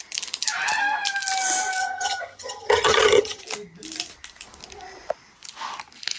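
Small plastic packet of slime decorations crinkling and clicking as it is snipped with scissors and pulled open by hand. A high held tone, falling slightly, lasts for a couple of seconds early on, and one short loud noisy burst comes about halfway.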